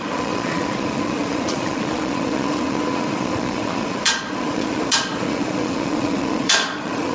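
Timber beam cracking under a midspan bending load in a test rig: a string of sharp cracks, the first about four seconds in and the loudest near the middle, coming closer together toward the end, as the wood fibres start to fail.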